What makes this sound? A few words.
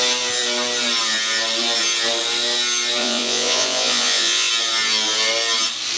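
angle grinder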